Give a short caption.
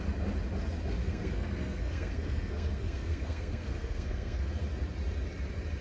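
Empty covered grain hopper cars of a freight train rolling past: a loud, steady rumble of steel wheels on rail.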